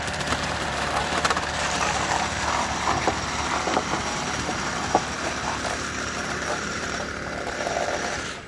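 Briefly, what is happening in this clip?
Petrol string trimmer running and cutting grass, its engine note rising and falling with the throttle.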